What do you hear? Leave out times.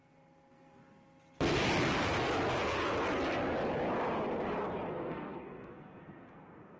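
M270 MLRS launcher's diesel engine running steadily.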